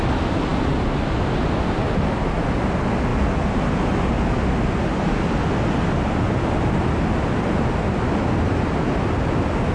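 Mountain river rushing through a narrow rock gorge: a loud, steady rush of white water.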